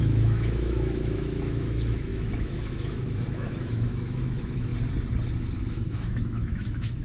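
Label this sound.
engine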